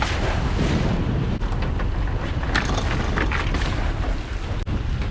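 Heavy wind rumble on the microphone over the steady noise of a small boat's outboard motor running through choppy water, with a few light knocks.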